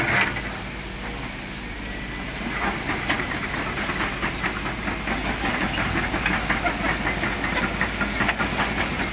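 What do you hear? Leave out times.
Volvo EC210D crawler excavator's diesel engine running steadily, with scattered metallic clicks and clanks.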